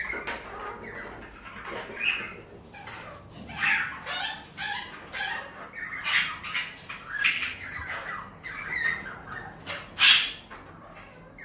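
Pet budgerigars and cockatiels calling, a string of short chirps and squawks with one loud squawk about ten seconds in.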